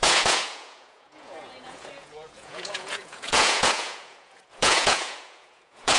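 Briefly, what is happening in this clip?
Pistol gunfire.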